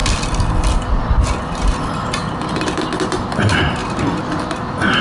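Thin bamboo strips clicking and rattling against one another as they are woven by hand: a run of small, irregular clicks.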